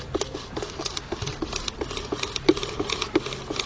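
Irregular light clicks and rattles, several a second, of metal parts and hand tools being handled while the electric cooling fan is refitted.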